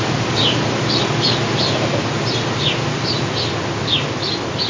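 A small bird chirping steadily, short falling chirps about three a second, faint over a low background hum.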